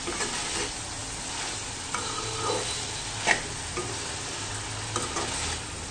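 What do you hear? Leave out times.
Bitter gourd rings being stirred with a spatula through tomato masala in a kadhai, sizzling steadily.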